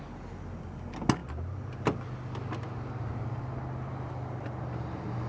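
Rear door of a 1991 Chevrolet Caprice Classic being unlatched and opened: two sharp clicks about one and one and a half seconds in. Under them a steady low hum of another vehicle's engine grows slowly louder.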